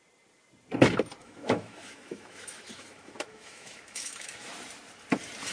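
Someone getting into a car: a sharp thump a little over half a second in is the loudest sound, followed by a second knock, clicks and jangling keys. A steady hiss comes in about halfway through.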